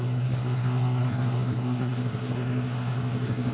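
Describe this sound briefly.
Diesel engine of a slipform curb-and-gutter machine running steadily as the machine extrudes a concrete curb: a loud, even drone with a strong low hum.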